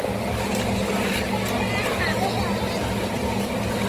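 Steady low hum and rush of a water park lazy river's moving water, level throughout, with faint chatter over it.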